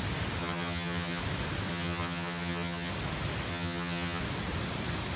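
Floodwater rushing, a steady even noise with a rumbling low end, which stops abruptly near the end.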